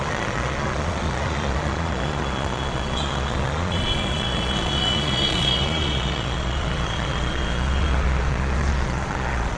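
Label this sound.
traffic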